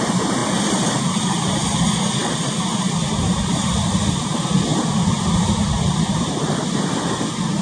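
Fishing boat's diesel engine running steadily, a low hum under a steady hiss of wind and choppy sea.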